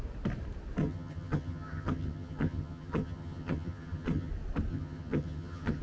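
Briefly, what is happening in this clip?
Footsteps climbing wooden stairs.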